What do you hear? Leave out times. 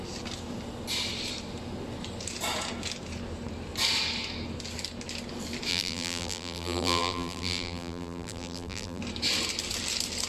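Clear plastic packaging film crinkling and rustling in irregular bursts as it is pulled and threaded by hand through the film rollers of a packaging machine, over a steady low hum.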